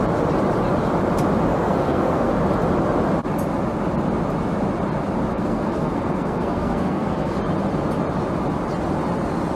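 Steady roar of a Boeing 777-300ER's cabin in flight, the engine and airflow noise heard from a seat, with a momentary break a little under three and a half seconds in.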